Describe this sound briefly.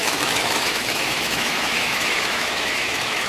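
O gauge model passenger train rolling past on Lionel track: a steady, rapid clatter of metal wheels running over the rails.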